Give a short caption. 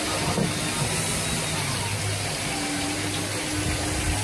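Hoover 5464 rotary rug shampooer running, its motor humming with a pitch that wavers slowly as the spinning brush head scrubs a wet, foamy rug.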